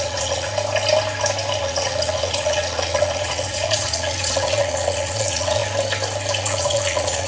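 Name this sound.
aquarium water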